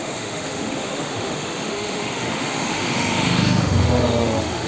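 Steady rushing of the swollen, muddy river under the bridge, with a motor vehicle's engine passing close by. The engine is loudest a little before four seconds in, its note dropping slightly as it goes.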